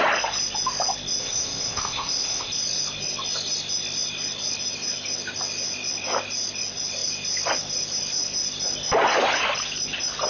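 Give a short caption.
African elephant drinking at a waterhole.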